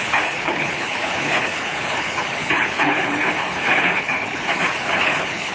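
Fast-flowing river in flood rushing through whitewater: a loud, steady rush of churning water.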